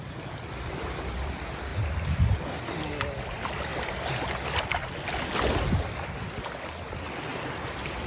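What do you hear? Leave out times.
Small sea waves lapping over shallow sand at the water's edge, with wind gusting on the microphone a few times.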